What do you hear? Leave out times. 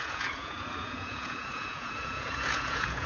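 A motor vehicle moving along with its engine running, under a steady haze of road and wind noise.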